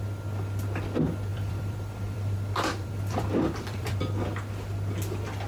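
Hands kneading and squeezing gloopy washable-glue slime in a glass bowl. It gives a few scattered wet squelches and knocks, over a faint steady hum.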